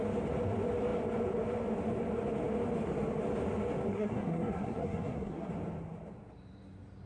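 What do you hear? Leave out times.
Passenger train running along the track, heard from inside a carriage: a steady rumble of wheels on rail.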